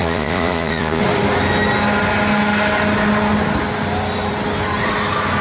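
Huss Tornado fairground ride running: a steady low machine hum that swells to a peak about two and a half seconds in, then settles back.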